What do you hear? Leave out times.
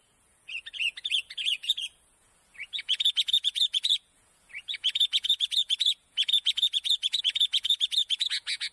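Sooty-headed bulbuls (kutilang) chattering noisily in a bird-luring call recording.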